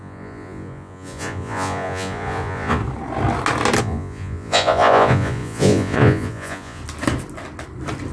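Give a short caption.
Cardboard box and plastic film being handled as the box is closed: irregular rustling, scraping and light tapping.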